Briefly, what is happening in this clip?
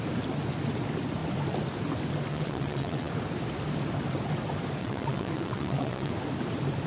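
Virgin River flowing: a steady, even rush of running water.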